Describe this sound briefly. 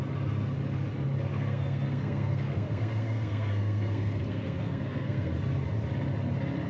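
Live band playing a loud, sustained wall of distorted electric guitar and bass, a dense low drone with no clear beat.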